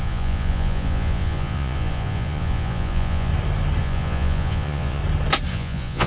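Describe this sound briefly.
Truck engine running steadily with a low rumble, heard from inside the cab.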